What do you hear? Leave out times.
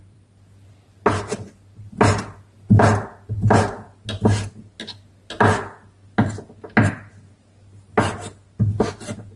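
Kitchen knife cutting a wheel of provola cheese into cubes on a wooden cutting board: irregular knocks of the blade against the board, some in quick runs, with a few short pauses.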